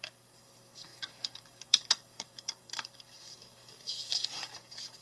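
Loose plastic LEGO bricks clicking as they are handled and picked from a parts tray: scattered light clicks, with a short rustle about four seconds in.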